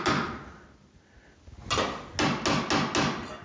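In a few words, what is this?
hammer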